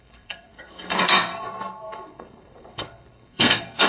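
Steel rigging hardware of a d&b XSL loudspeaker array, with the rear link being released and pinned to the adapter frame: a few light clicks and two metallic clanks that ring briefly, about a second in and near the end.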